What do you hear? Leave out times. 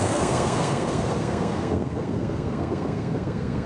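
Boeing 737 jet airliner's CFM56 turbofan engines passing low overhead on final approach.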